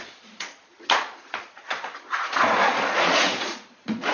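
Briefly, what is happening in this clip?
Flat-pack furniture panels being handled and fitted together: a run of separate knocks and clicks.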